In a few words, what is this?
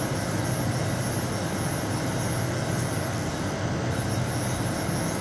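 CNC lathe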